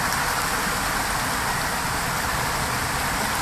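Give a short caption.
Shallow creek water running steadily over gravel.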